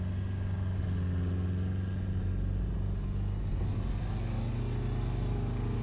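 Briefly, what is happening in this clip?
Four-wheel-drive engine running hard under steady throttle through soft sand, held on the power to avoid getting bogged.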